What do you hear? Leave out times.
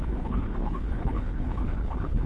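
Emergency siren cycling through its patterns: a few rising whoops.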